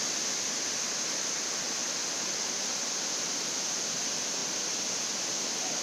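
Whitewater of a waterfall and its rapids pouring over and between boulders: a steady, unbroken rush of water.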